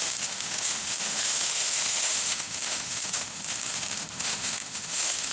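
Dry leaf litter crunching and crackling underfoot, with irregular louder crunches, like someone walking through a forest floor.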